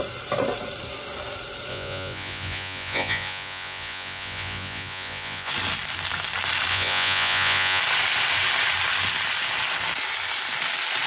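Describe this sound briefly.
Food frying with a steady sizzle in a wok, a metal ladle stirring and now and then knocking and scraping against the pan.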